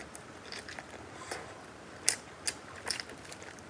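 Close-up chewing of crisp shaobing flatbread with egg, sausage and pork filling, with scattered sharp crunches and crackles; the loudest crunch comes a little past halfway.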